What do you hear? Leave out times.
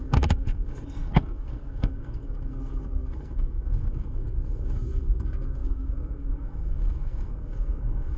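Toyota Tacoma pickup driven slowly over a rutted dirt forest track, heard from inside the cab: a steady low rumble of engine and tyres, with knocks and creaks from the truck as it rides over bumps.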